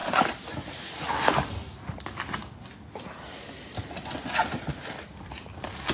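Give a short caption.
Trading card packs and a cardboard box being handled: quiet rustling of the pack wrappers and cardboard, with light taps as packs are set down on a table, in irregular bursts.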